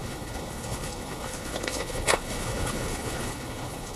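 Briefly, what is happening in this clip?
Hot pot simmering with a steady light bubbling patter. Over it come sharp clinks from the glass shochu cup and the ice-filled metal tumbler as shochu is poured.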